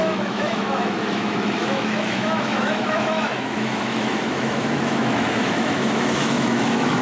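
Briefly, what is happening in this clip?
A pack of hobby stock cars racing on a dirt oval: several engines running hard together in a loud, continuous din that swells and fades as the cars pass.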